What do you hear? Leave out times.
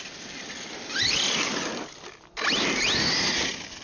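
ARRMA Kraton 6S RC monster truck's brushless electric motor whining up in pitch in repeated throttle bursts as the truck accelerates, with its tyres hissing on loose dirt.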